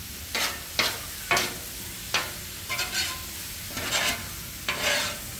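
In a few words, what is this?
griddle cooking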